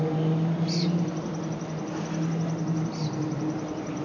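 Steady low hum of a car, heard from inside the cabin. A faint, high, rapidly pulsing trill joins about a second in.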